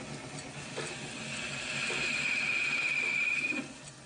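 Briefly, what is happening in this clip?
Small metal-turning lathe running while cutting a steel bar.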